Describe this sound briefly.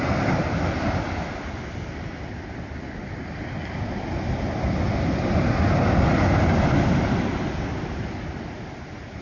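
Sea waves breaking and washing up a sandy beach around a rock.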